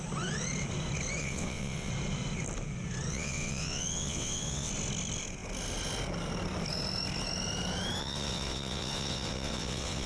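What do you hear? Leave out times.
Electric RC car driving fast on a tarmac path, heard from its onboard camera: the motor whines up in pitch again and again as it accelerates, over a constant rumble of tyres and chassis.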